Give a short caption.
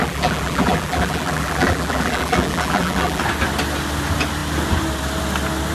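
Excavator's diesel engine running steadily with a low hum, with scattered short clanks and knocks over it.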